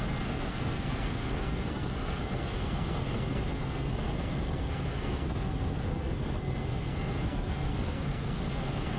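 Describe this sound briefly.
KTM 790 Duke's parallel-twin engine running at a steady cruise, its low hum mixed with wind rush over the microphone.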